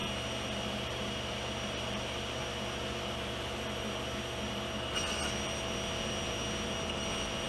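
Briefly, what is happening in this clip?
Delta Unisaw cabinet table saw running with its blade spinning while a dado is cut in several passes with a single blade.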